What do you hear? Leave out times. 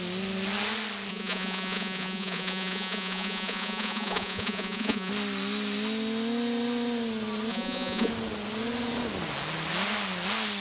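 Motors and propellers of an XJ470 multirotor drone buzzing, heard from the camera on board, with a steady high whine above.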